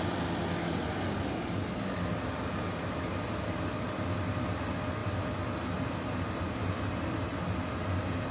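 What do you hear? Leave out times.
Hoover WindTunnel V2 upright vacuum cleaner's suction motor starting up and running steadily at full speed.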